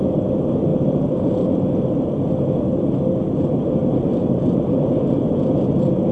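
Steady road and engine noise of a car cruising at highway speed, heard from inside the cabin, with a constant low hum.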